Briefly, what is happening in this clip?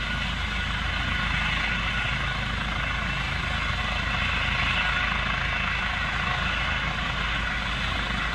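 Eurocopter EC135 air ambulance helicopter running steadily on the ground ahead of lift-off: a constant turbine whine over a low rotor rumble.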